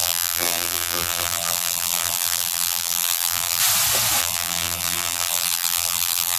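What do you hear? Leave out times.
Ginger-garlic paste with browned onions and tomatoes frying in hot oil in a metal kadai: a steady sizzle, with a slotted steel spoon stirring and scraping through it.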